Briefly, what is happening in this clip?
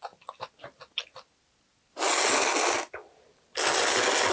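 A person slurping instant ramen noodles in several long, loud pulls.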